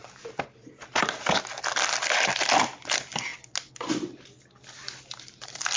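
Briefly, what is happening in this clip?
Wrapper of an Upper Deck Artifacts hockey card pack crinkling and tearing as it is opened by hand, in irregular bursts of rustling with short pauses between.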